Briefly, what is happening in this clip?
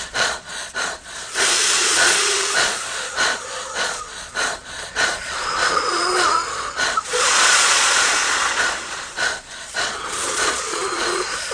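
A man breathing hard and laboriously.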